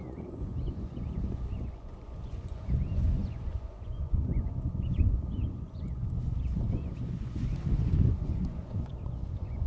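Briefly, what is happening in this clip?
Wind gusting over the microphone, rising and falling in strength, with faint high chirps scattered through it.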